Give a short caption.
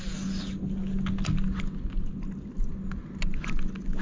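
Electric trolling motor humming steadily.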